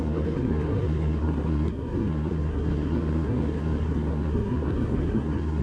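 2008 BMW R1200 R boxer-twin motorcycle riding at a steady pace. The engine runs under a heavy rumble of wind on the microphone, with a brief dip in level about one and a half seconds in.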